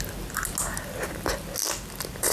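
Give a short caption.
A person biting and chewing cooked shrimp, with irregular sharp crunches and clicks of the mouth.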